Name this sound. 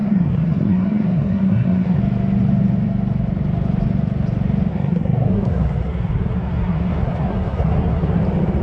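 go-kart engine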